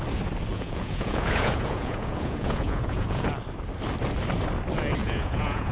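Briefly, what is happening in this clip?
Wind buffeting the microphone of a bike-mounted action camera while riding.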